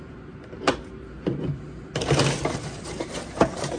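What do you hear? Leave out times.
Scattered knocks and clicks from a plastic smoke alarm being handled and turned over on a desk.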